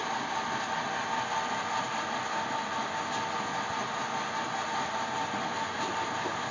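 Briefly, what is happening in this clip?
Brick-making machinery running with a steady mechanical rumble and hum, broken by a few sharp knocks.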